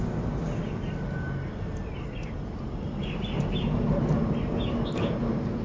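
Small birds chirping in repeated short bursts, over the low scraping of a knife being worked through the hard rind of a whole green-skinned pumpkin, with a sharp click near the end.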